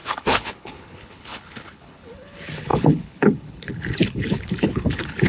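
Water splashing and sloshing in uneven bursts: a few sharp splashes about three seconds in, then a quicker run of them to the end.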